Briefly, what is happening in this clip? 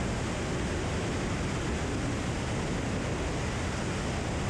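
Cirrus SR22 single-engine propeller plane in cruise flight: engine, propeller and airflow noise blended into a steady, even rushing drone that does not change.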